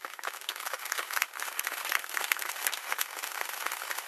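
Audience in stadium stands applauding: dense, irregular clapping that breaks out suddenly, builds over the first second and then holds steady.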